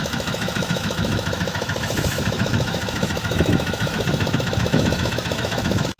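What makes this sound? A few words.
boat engine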